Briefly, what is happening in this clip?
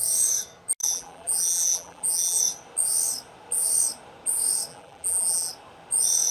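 K.O. Lee tool and cutter grinder rough-grinding a drill bit turned in a cam relieving fixture.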